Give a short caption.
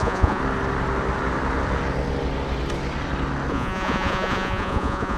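Boat engine running steadily at low speed.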